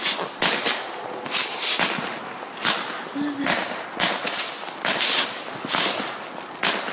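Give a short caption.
Aerial fireworks finale.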